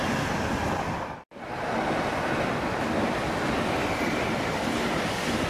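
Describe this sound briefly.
Freight train passing.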